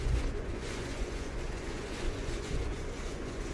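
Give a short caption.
Plastic bag and foam packing wrap rustling and crinkling as they are handled and pulled off a plate, with irregular short rustles and scrapes, over a steady background hum.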